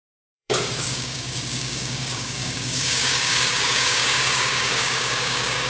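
Chopped vegetables sautéing in olive oil in a stainless steel stockpot sizzle, starting abruptly about half a second in. Chicken broth poured in from a carton hits the hot pot, and the sizzling grows louder about two and a half seconds in, with steam rising.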